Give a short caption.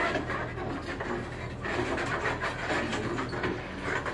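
Irregular rubbing and creaking of an arm-wrestling table under two men straining against each other in a locked arm-wrestling match.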